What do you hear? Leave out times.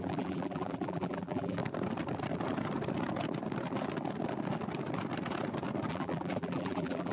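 Steady road and wind noise from a moving car, with no change in level throughout.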